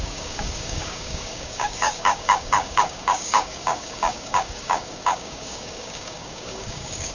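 Japanese common toad calling during courtship: a quick run of about a dozen short croaks, roughly four a second, lasting about three and a half seconds and stopping about five seconds in.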